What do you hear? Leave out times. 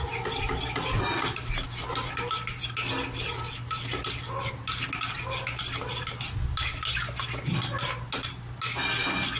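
Metal spoon stirring a thick mayonnaise-and-ketchup dressing in a ceramic bowl. The spoon gives an irregular run of faint clicks and scrapes against the bowl's sides.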